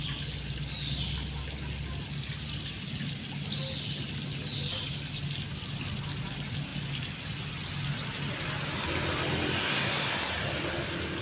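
Outdoor background with a steady low hum, faint high chirps now and then, and a brief swell of hiss near the end.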